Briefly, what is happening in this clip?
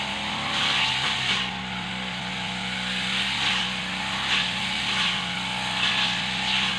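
A brush cutter (string/blade grass trimmer) engine running steadily at cutting speed.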